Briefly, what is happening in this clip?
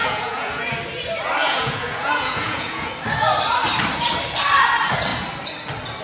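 A basketball being dribbled on a gym floor, each bounce echoing in a large hall, with voices calling out over the play.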